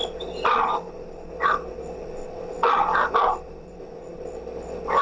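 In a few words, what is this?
dog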